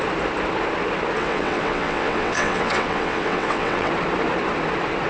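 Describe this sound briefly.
Small parts being fitted together by hand at a table.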